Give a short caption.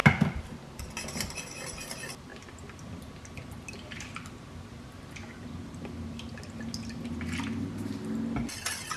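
Wire whisk stirring a sauce in a stainless steel saucepan, scraping and clinking against the metal.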